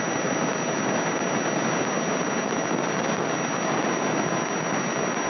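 Steady, even rushing noise of a light airplane's cabin in cruise, engine and airflow heard through the cockpit intercom headset microphone, with a faint high steady whine above it.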